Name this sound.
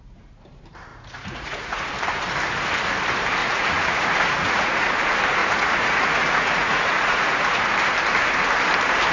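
applause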